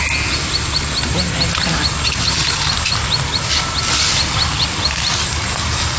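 Open-field ambience: a high, short chirp repeating evenly about four times a second over a low wind rumble, with scattered light rustles and clicks.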